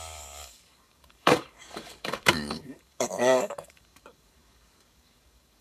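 Small handheld vibrating massager buzzing steadily, cutting off less than a second in. A girl then giggles in several loud bursts behind her hand.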